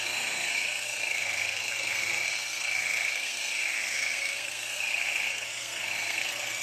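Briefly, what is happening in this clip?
Cordless rotary polisher with a wool buffing pad running against a fiberglass hull, buffing out oxidized gelcoat: a steady high whine that wavers slightly in pitch as the pad is pressed and moved.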